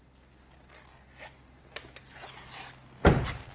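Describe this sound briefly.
Light rustling and handling noises.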